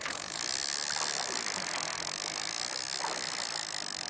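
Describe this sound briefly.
Water slapping and splashing against a small aluminium boat's hull, with wind noise and scattered knocks.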